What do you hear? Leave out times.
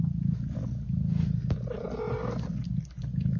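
Mother cat purring very loudly, a steady low rumble that swells and eases with her breathing, while she nurses and licks her newborn kittens.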